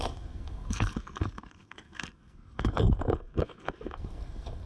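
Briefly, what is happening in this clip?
Close handling noise from fishing gear: irregular clicks, knocks and crinkling.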